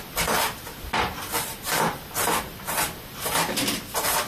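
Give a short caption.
Kitchen knife chopping on a plastic cutting board: irregular taps and knocks.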